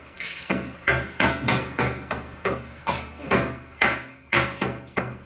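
Rapid repeated knocking on a hard surface, about three sharp knocks a second, each with a short ring. The knocking stops about five seconds in, with a couple of faint taps near the end.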